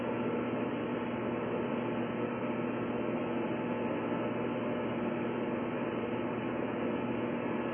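Steady machine hum with an even hiss, unchanging in pitch and level, like the drone of a room full of running machinery.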